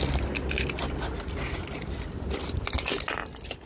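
Crinkling and clicking of stiff plastic as the clear protective cap is pulled off the bottom of a new oil filter, with a louder cluster of crackles about three seconds in.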